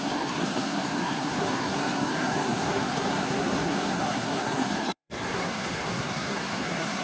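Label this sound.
dam spillway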